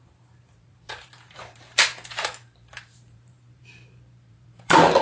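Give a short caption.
Nerf toy blaster handled with a few sharp plastic clicks.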